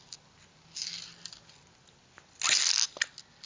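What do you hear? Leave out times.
A 2K clear-coat aerosol can being pressed and knocked down onto a concrete floor on its red base button, which pierces the inner hardener capsule and activates the two-part clear coat. About four short, sharp, noisy bursts.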